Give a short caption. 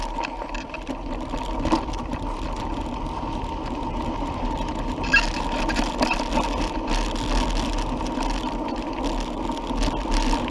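Mountain bike riding over a dry dirt trail, heard from a camera on the bike: a steady rumble of tyres and wind on the microphone, with frequent sharp knocks and rattles as the bike goes over bumps.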